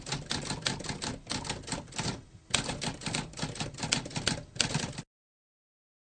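Typewriter keys clacking in a rapid run of keystrokes, with a short pause about halfway, stopping abruptly about five seconds in.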